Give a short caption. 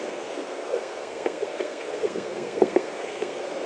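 Owls shifting in their nest: faint rustling and a few soft scrapes and knocks over a steady hiss.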